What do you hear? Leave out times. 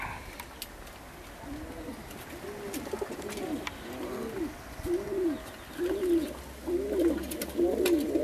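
Perm mane pigeons (Perm grivuns) cooing.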